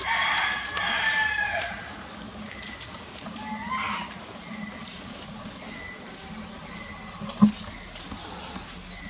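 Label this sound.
rooster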